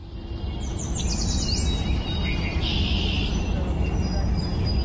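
Outdoor ambience: a steady low rumble of background noise with small birds chirping above it, including a quick run of falling chirps a little over a second in.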